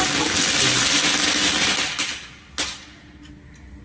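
Loud rustling noise that fades out about two seconds in, followed by a single sharp click.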